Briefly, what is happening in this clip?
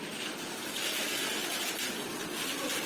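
Indistinct mix of voices from players and spectators during a children's football match, with scattered knocks over a steady background din.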